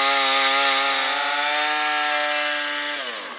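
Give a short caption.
Portable band sawmill cutting through a log, its gasoline engine running hard and steady as the band blade saws.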